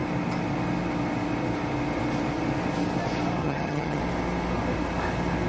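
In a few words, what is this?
metro train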